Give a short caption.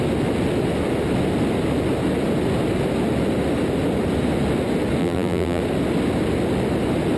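Cessna 172's piston engine and propeller in flight: a loud, steady drone that holds level throughout, with a hiss of rushing air above it.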